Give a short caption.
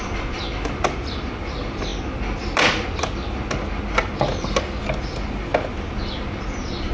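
A compartment cover on the back of a Sanyo 8500 tape recorder being prised open: a few light clicks.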